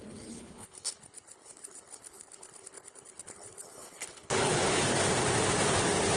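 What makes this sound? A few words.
waterfall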